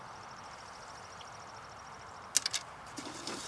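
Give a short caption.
Outdoor ambience: a steady hiss with a rapid high trill.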